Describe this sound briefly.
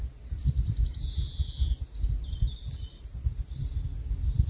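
Wind rumbling on the microphone in uneven gusts, with birds singing in three short spells of chirping phrases.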